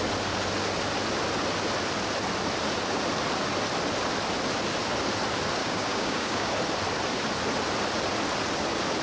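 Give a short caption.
Waterfall: steady, unbroken rushing of falling water.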